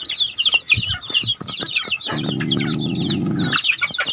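A flock of chickens clucking, with many quick high chirps throughout. A low, rasping rumble lasts about a second and a half past the middle.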